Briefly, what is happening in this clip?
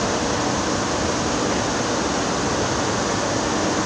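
Electric arc welding: a steady hiss and crackle as weld metal is built up on a damaged vibrating-screen shaft.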